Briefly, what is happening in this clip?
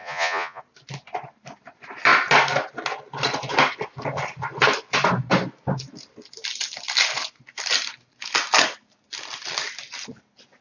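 Clear plastic wrapping from a trading-card box being torn off and crumpled by hand.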